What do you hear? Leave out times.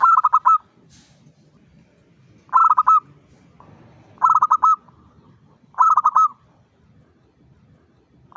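Zebra dove (perkutut) cooing.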